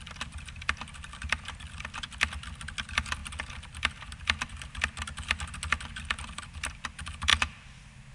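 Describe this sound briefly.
Fast continuous typing on a Vortex VX8 mechanical keyboard fitted with unlubed Gateron Silent Brown switches, its stabilizers band-aid modded.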